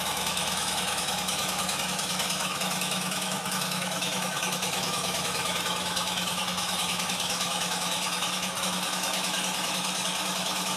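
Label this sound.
motorcycle engine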